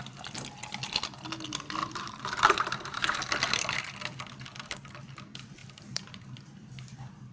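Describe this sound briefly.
Raw-mango juice poured from a jug into two glass tumblers, with liquid splashing and clinks of ice and glass.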